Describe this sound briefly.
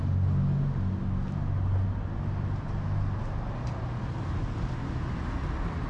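City street traffic: cars driving past one after another over a steady low engine rumble.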